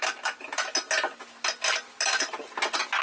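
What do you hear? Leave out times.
Wrench tightening bolts on a steel square-tubing and flat-strap frame: runs of quick metallic clicks and clinks, with short pauses between.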